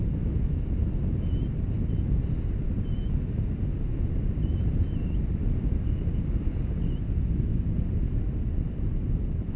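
Airflow rushing over the camera microphone of a paraglider in flight, a steady loud rush. Faint short high beeps come and go through the first seven seconds or so: a flight variometer signalling lift.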